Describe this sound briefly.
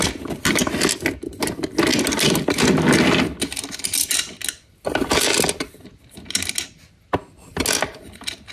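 Wooden toy trains and small toy pieces being handled, pushed and set down on a play table.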